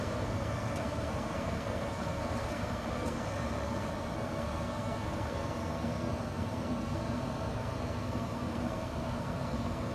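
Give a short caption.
Camp Chef pellet smoker running, its combustion fan making a steady hum with a few constant tones.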